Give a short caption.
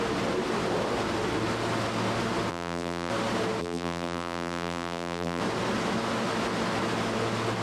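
R160 subway car standing at a platform with its doors open, its air-conditioning and onboard electrical equipment running: a steady hiss with a constant low hum and a higher tone.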